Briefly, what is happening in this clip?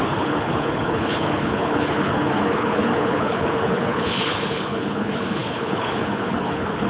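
An express train's coaches rolling into the station alongside the platform: a steady rumble of wheels on rail with occasional clicks.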